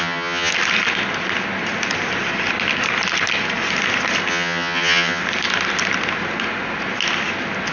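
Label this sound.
paper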